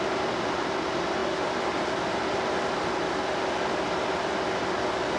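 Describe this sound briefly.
A steady, even hiss that does not change, with a faint steady hum underneath.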